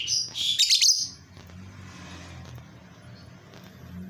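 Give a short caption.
Lovebird, a blue masked lovebird, giving sharp, high-pitched chirps in bursts.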